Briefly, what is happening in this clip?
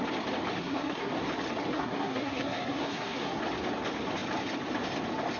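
Rumely steam traction engine running underway, heard from its operator's platform: a loud, steady mechanical noise of the engine and its moving parts.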